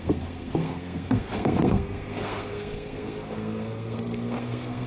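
Knocks and clatter of gear being handled on a plastic fishing kayak, a paddle and rod moved about, loudest in a cluster around two seconds in. Underneath is a steady low motor hum.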